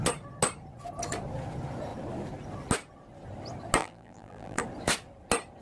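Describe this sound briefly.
Metal hand tools, including locking pliers, clinking and knocking against the steel-tube frame and the floor as parts are clamped in place: a string of irregular sharp taps and clicks.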